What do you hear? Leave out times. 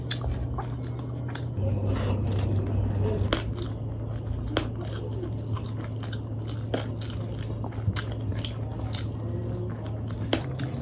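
Close-miked chewing and mouth sounds of a person eating rice and dal by hand: soft, scattered clicks and small crunches.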